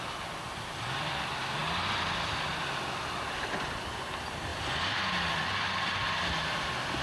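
Jeep engines labouring at low speed as the Jeeps crawl over rock ledges on a trail, the engine note slowly rising and falling as the throttle is worked. About five seconds in, the sound swells and a hiss comes in over the engine.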